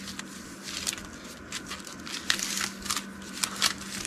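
Paper dollar bills and a clear plastic binder envelope rustling and crinkling as cash is handled: a scatter of short crackles over a steady low hum.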